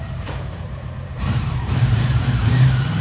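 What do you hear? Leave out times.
Honda CX650 motorcycle's V-twin engine running and being revved.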